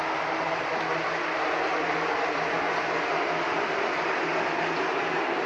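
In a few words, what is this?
noise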